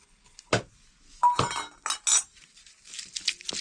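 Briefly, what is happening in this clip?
Kitchen dishes and utensils being handled: a series of sharp clinks and knocks.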